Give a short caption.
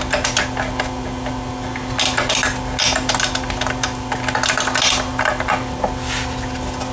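Small metal levers and parts of a turntable's arm-lift mechanism being handled, giving scattered clusters of light clicks and clatters over a steady low hum.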